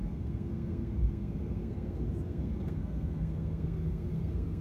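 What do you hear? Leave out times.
Cabin noise of a Boeing 737 taxiing off the runway after landing: its CFM56 turbofans idling with a steady hum over the rumble of the wheels on the tarmac.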